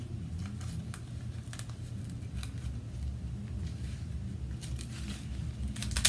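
Hard face mask and its straps being handled: scattered small clicks and rustles, with a brief louder rasping noise about six seconds in.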